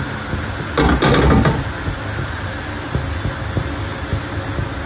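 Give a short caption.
Sugar syrup boiling hard around paneer balls in a pot, a steady bubbling hiss.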